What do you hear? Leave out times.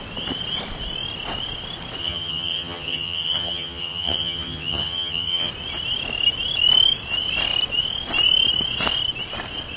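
A continuous high-pitched chirring chorus of insects, pulsing rapidly without a break.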